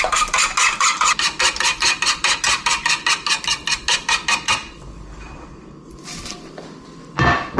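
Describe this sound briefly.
A wire whisk and a fork beat eggs and soft cheese in a shallow dish: long spells of rapid, rhythmic clinking of metal against the dish, with sparser strokes in between.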